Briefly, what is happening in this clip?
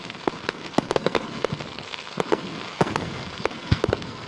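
Fireworks going off in rapid succession: a dense, continuous stream of sharp pops and bangs as shots launch and burst, with several denser volleys along the way.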